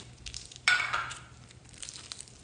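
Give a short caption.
Foam-bead floam being squeezed out of its clear plastic pack and kneaded by hand.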